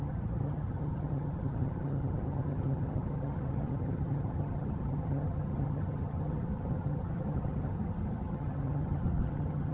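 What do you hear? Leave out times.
Car interior noise while driving along a road: a steady low rumble of tyres and engine.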